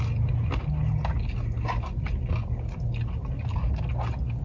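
Close-up mouth sounds of someone chewing a soft rice-and-chicken bowl: a string of small wet clicks and smacks.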